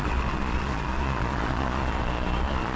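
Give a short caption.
Street traffic noise: a steady rumble of passing road vehicles.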